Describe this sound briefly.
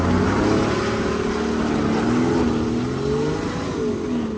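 Toyota Land Cruiser engine revving under load off-road, its pitch rising and falling, heard from inside the cabin.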